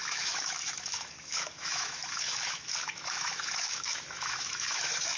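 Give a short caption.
Water sloshing and splashing as hands swish water spinach around in a plastic basin of water.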